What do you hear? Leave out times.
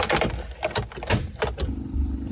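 A key being jiggled and turned in a 1997 Nissan's ignition lock: scattered clicks and small rattles.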